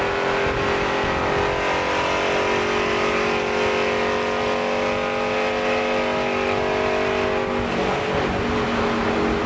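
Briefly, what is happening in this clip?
Race car engine running hard through a hot lap, heard from inside the cockpit.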